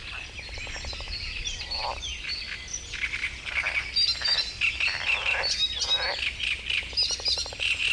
Gmina Tykocin, Poland - great reed warbler and marsh frogs soundscape ...
Kiermusy ... great reed warbler singing ... frog chorus ... sort of ... pond in hotel grounds ... open lavalier mics either side of a furry table tennis bat used as a baffle ... warm sunny early morning ...
Kiermusy, Poland